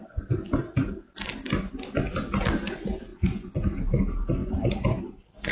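Computer keyboard being typed on: a faint, irregular run of quick key clicks.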